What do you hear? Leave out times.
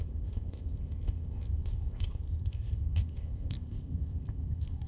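A person chewing and crunching a hard-shell corn taco.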